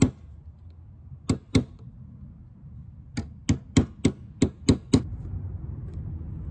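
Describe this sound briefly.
Hammer tapping an old steel punch held against the back of a metal jacket snap, knocking its hooked prongs straight. Sharp metallic taps come in quick groups of four, two and seven.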